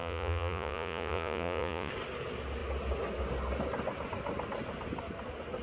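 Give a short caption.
Crawler bulldozer at work.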